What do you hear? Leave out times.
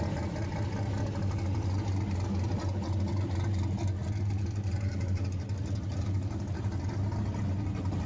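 Chevrolet Camaro SS V8 idling steadily.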